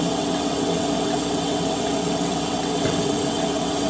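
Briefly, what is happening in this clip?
Portable bucket milking machine running steadily while milking a cow, its vacuum pump giving a constant mechanical drone with a few steady tones.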